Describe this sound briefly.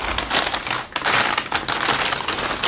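Brown paper fast-food bags crinkling and rustling as they are handled and opened, in dense, irregular crackles.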